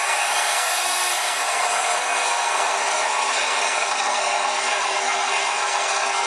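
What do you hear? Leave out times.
Simulated Rolls-Royce Merlin V-12 aircraft engine sound from a ShockWave sound module, played through the model P-51 Mustang's onboard 4-inch speakers. The engine is running steadily, with two brief rising-and-falling sweeps.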